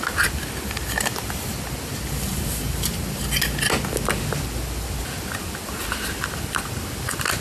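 Small plastic cases being handled and opened: a scatter of sharp clicks and taps, a few near the start, the loudest about halfway, and more near the end.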